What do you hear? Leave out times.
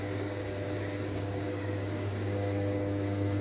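Steady mechanical drone of a machine running, a constant low hum with several unchanging tones above it.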